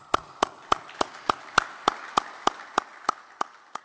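Small audience applauding. One pair of hands near the microphone claps steadily at about three claps a second over the softer clapping of the others, and it all dies away near the end.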